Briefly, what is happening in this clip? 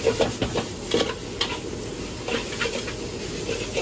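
Metal spatula scraping and clanking against a wok while noodles are stir-fried and tossed, with sizzling over a steady low rush.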